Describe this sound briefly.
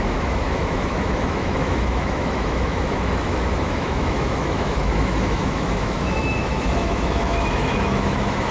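Buses running.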